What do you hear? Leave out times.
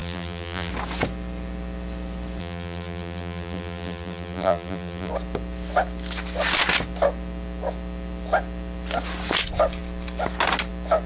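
Steady electrical mains hum with a buzzy edge.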